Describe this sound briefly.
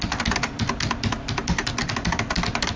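Rapid typing on a computer keyboard.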